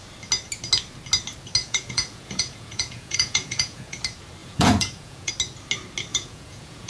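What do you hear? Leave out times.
Light clicking and clinking of fly-tying tools as a bobbin wraps thread around a hook held in a vise.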